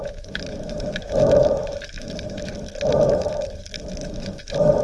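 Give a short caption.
Water noise picked up by an underwater camera with a swimmer. It starts as a low, steady rumbling wash.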